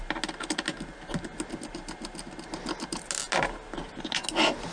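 Small clicks and ticks of a little screwdriver backing out the battery-cover screw on a plastic multimeter case, a quick faint series at first. A few louder plastic clicks follow past the middle as the screwdriver is set down and the battery cover is handled.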